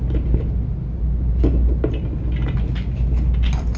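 Light, irregular clicks and taps of 3D-printed plastic parts as a wheel is handled and pushed onto the toy car's rear axle, over a steady low hum.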